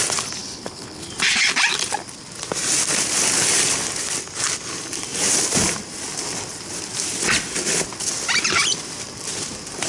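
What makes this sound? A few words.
rustling vegetation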